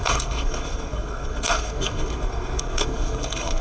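Handling noise from objects being moved about by hand: two sharp clicks or knocks, about a quarter second in and about one and a half seconds in, then a couple of fainter ticks near the end, over a low steady hum.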